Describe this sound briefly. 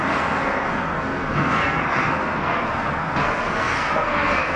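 Ice hockey game on the ice: a steady rushing din of skating and rink noise, broken by scattered sharp clacks of sticks and puck.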